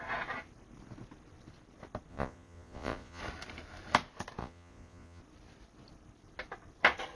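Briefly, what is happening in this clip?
Cardboard shipping box being opened by hand.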